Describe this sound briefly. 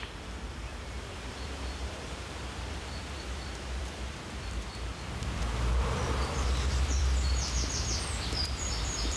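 Songbirds singing in two spells of rapid high chirps over a low outdoor rumble.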